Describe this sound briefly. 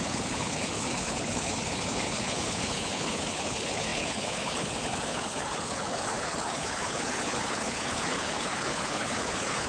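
Steady rush of a flowing stream's water.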